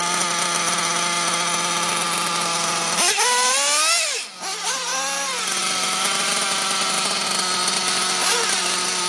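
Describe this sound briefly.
Nitro glow engines of 1/8-scale RC buggies idling steadily with a high, buzzy note while being warmed up.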